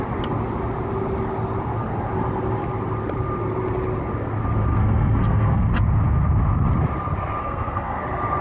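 Outdoor ambience: a rough low rumble with a faint steady hum, swelling between about five and seven seconds in.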